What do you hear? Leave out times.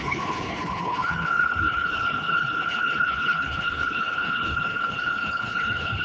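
New York City subway train running into the station along the platform, a low rumble under high squealing tones that drift slightly lower in pitch.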